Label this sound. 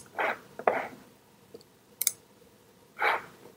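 computer clicks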